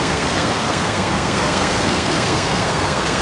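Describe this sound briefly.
Shallow stream flowing steadily, a constant rush of moving water.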